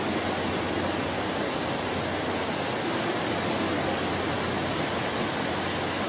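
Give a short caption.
Steady, even rushing noise of sea surf and wind at the shore.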